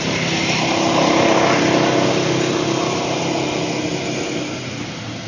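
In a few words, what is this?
engine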